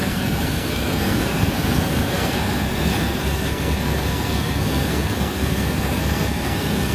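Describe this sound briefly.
Engine of an open-cockpit light aircraft running steadily in flight, its drone mixed with wind rushing over the microphone.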